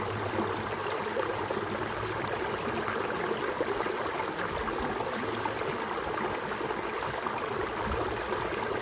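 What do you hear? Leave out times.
Shallow rocky creek, its water running steadily over and between stones and small drops.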